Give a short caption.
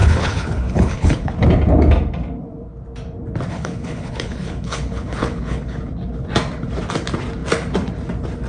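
Packaging being unwrapped by hand.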